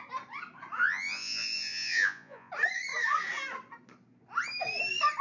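Toddler screaming in three long, high-pitched shrieks, frightened of a small puppy chasing him.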